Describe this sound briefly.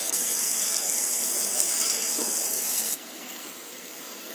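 50 W fiber laser cutting machine cutting thin gold sheet.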